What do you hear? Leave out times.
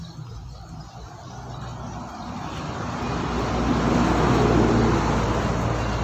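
A motor vehicle driving past.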